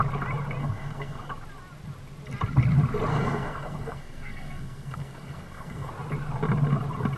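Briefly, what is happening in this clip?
Water sloshing and dripping around a plastic kayak as it is paddled, with scattered sharp knocks and splashes in uneven swells.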